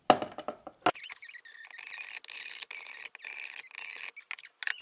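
A clear plastic spray chamber is set down over a bead tray with a clack, followed by a run of high-pitched plastic squeaks as hands work the Pixo Bitz squeeze sprayer on top of it, misting the beads to set their glue.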